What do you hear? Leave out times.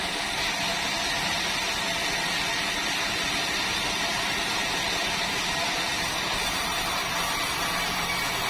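Sawmill saw running steadily as red meranti timber is fed through and cut.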